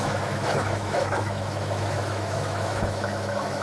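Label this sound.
washing machine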